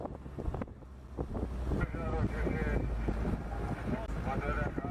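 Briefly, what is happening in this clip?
Low, steady rumble of a vehicle engine running.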